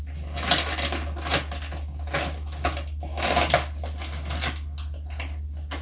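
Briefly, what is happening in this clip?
Plastic mushroom grow bag crinkling as it is handled and cut open with scissors: a dense, irregular run of crackles and snips. A steady low hum runs underneath.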